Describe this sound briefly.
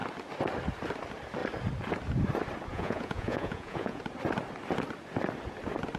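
Footsteps on bare granite ledge.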